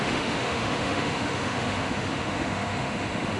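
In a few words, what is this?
tugboat engine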